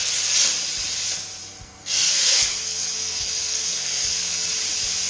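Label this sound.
plasma cutter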